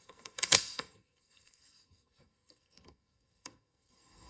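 Wooden knocks and clacks from a rigid heddle loom being worked by hand: one sharp clack about a second in with a few lighter knocks just before it, faint ticks after, and another short knock near the end.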